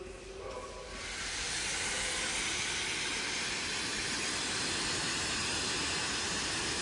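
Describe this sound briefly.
Steam hissing hard from the Royal Scot class 4-6-0 steam locomotive 46100, blowing out low around the front end by the cylinders.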